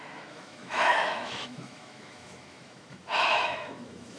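Two sharp, breathy gasps from a person, about two seconds apart.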